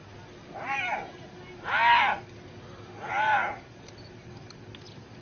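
Three high-pitched, arching cries from an injured hyena being attacked by lions, each about half a second long, the second one the loudest.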